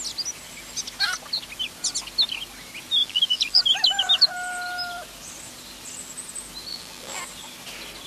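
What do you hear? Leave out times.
Chickens and small birds calling: scattered short chirps and clucks.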